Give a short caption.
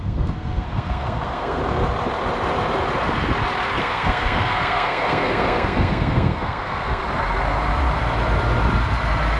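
Irish Rail 22000 class diesel multiple unit passing close by: a steady rumble of its underfloor diesel engines and its wheels on the rails as the carriages go past.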